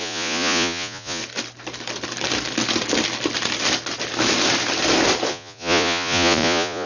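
Clear plastic bag and crumpled paper packing crinkling and rustling as hands pull a boxed item out of a shipping box, with a brief lull about five seconds in.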